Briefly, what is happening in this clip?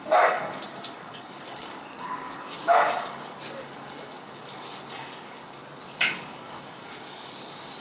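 Dogs at play barking.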